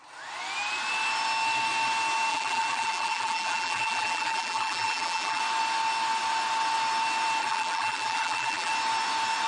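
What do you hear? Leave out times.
Handheld hot-air dryer running to heat-set fresh airbrush paint. Its motor whine rises as it switches on.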